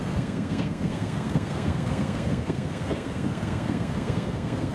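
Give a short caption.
Storm surf breaking and churning, with strong wind buffeting the microphone in a steady low rush.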